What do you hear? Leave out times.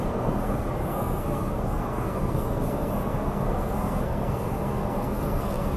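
Running noise of a Bombardier–Downer electric multiple unit heard from inside the carriage: a steady rumble of wheels on rail with a constant hum.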